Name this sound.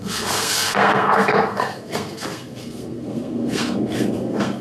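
paper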